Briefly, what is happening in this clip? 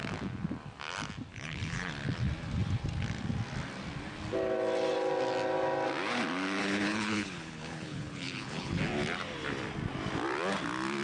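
Motocross dirt bikes racing around the track, their engines revving up and dropping off again and again as the riders shift and work the throttle.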